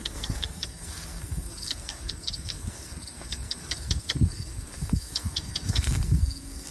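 Footsteps across grass and onto a concrete path, with dull low thumps and handling rumble mostly in the second half. A steady run of short, high chirps and clicks goes on throughout.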